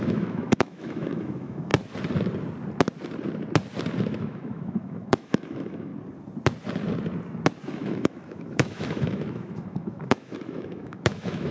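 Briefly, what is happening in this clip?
A Porky 25-shot consumer firework cake firing.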